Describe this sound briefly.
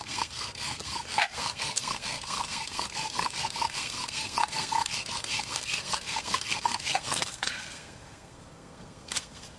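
Bow drill in use for a friction fire.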